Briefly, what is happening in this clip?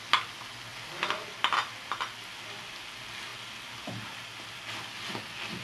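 Chicken and raw shrimp filling sizzling in a frying pan while a wooden spoon stirs it. Frequent short scrapes and taps of the spoon against the pan sound over the steady frying hiss.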